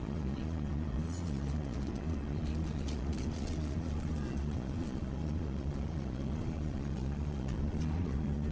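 Steady low rumble of an Airbus A380's cabin noise, with the faint murmur of passenger voices and a few light clicks.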